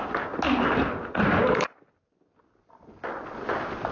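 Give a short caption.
Table tennis rally in a large hall: quick sharp clicks of the celluloid ball off the bats and the table, with some duller thuds.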